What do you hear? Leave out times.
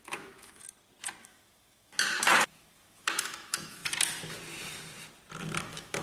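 Scattered clicks, taps and scraping of a sheet-metal gear plate and its plastic gears being worked loose and lifted off an HP Laser 100-series printer's steel frame.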